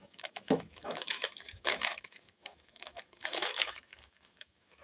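Plastic snack packet crinkling in several bursts as it is handled and opened.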